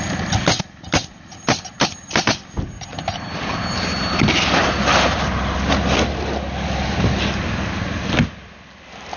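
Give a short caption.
Pneumatic coil roofing nailer firing into asphalt shingles: sharp shots in quick clusters of three to six, with pauses between, over a steady low background rumble.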